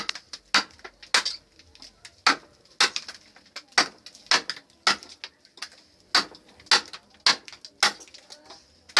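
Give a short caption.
Hammer blows driving a wood-carving chisel into a block of wood.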